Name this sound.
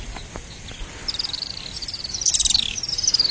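bird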